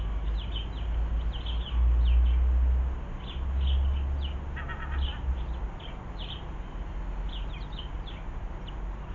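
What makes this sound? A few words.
sparrow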